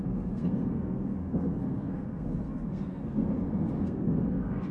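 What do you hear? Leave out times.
Inside a Korail Nuriro passenger train car while it runs: a steady low rumble of wheels and running gear on the track, with scattered light clicks and rattles from the car.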